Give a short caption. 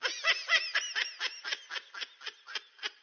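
Laughter.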